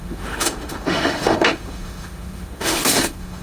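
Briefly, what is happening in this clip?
Hardwood boards knocking and clattering against each other and the lumber rack as they are pulled out and gathered by hand: a run of sharp knocks early.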